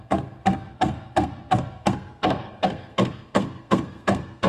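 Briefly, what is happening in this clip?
Steady hammering on the planking of a wooden boat hull under construction.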